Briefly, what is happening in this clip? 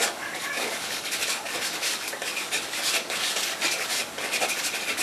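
Palette knife dabbing and scraping oil paint onto a canvas in quick short strokes, a faint run of scratchy ticks.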